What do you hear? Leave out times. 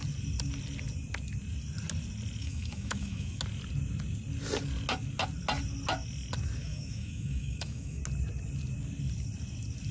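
A metal spoon scooping and spreading thick, sticky thothal on a plate, with scattered sharp clicks of the spoon against the plate and pot.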